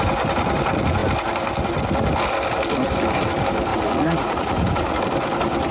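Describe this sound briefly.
Homemade steel soil sieve being shaken, its wire mesh screen rattling steadily as soil is sifted through it and clods are left on top.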